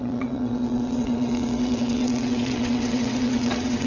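Lachha paratha frying in oil on a hot pan: a steady sizzle that builds over the first second or two and then holds. A steady low hum runs underneath.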